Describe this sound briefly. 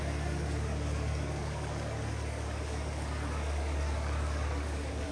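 Vehicle engine running with a steady low hum over a haze of street noise.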